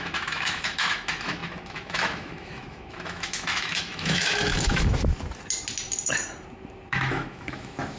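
Plastic Lego bricks clicking and clattering as a sulphur-crested cockatoo pries pieces off a Lego baseplate with its beak and drops them on a wooden table. Irregular sharp clicks throughout, with the loudest knocks about four and a half seconds in.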